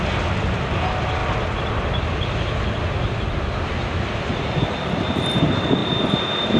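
Freight train cars rolling around a tight curve: a steady rumble of steel wheels on rail, with a thin high squeal from the wheel flanges on the curve from about halfway in and a few light knocks.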